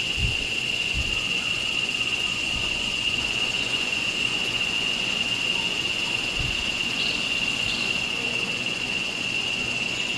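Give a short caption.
Forest ambience: a steady, high-pitched insect drone.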